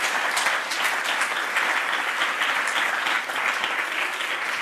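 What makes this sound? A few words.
applause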